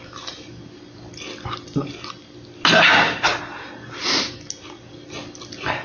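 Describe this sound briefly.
Short wordless vocal reactions to eating hot chile.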